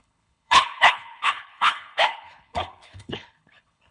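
Two-month-old Siberian husky puppy barking: a quick run of about seven sharp barks, two or three a second.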